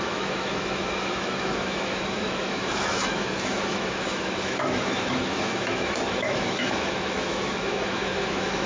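Steady background hum, with a handful of light clicks and knocks in the middle as small marking tools and a wooden board are handled and set down on the saw table.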